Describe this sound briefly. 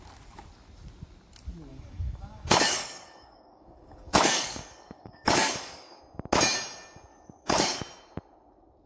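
Single-action revolver shots at steel targets.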